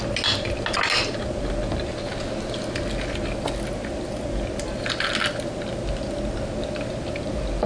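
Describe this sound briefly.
Close-up wet food-handling sounds at a seafood platter: crab and sausage worked in a butter sauce, the sauce dripping and squishing.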